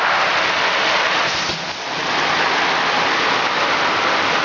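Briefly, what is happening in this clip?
Ice lolly tube filling and sealing machine running.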